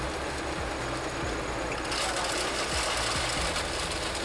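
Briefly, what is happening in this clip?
Hammer mill, driven by a 7.5 HP electric motor and with a cyclone blower, running at speed as white stone is let in through the feed gate under the hopper, which is opened gradually.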